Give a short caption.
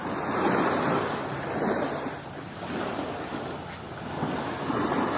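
Water washing at the shore, with wind on the microphone.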